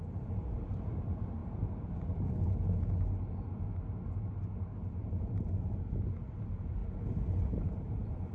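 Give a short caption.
Steady low rumble of a car driving on the road.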